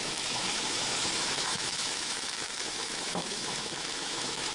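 Plant-based lardons, onions and soy cream sizzling steadily in a non-stick frying pan as a wooden spatula stirs them, with a single knock a little over three seconds in.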